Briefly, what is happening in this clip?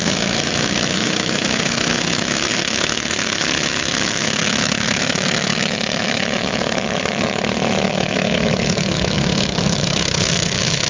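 Several small go-kart engines running together as the karts race, a steady mechanical sound throughout.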